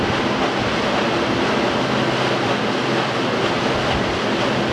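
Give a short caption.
Wind noise on the microphone and the rush of river water from a moving boat, over a low steady hum.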